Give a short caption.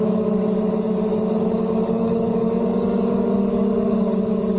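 Blade 200QX quadcopter's motors and propellers running with a steady hum at a constant pitch, heard close up through the GoPro mounted on the copter.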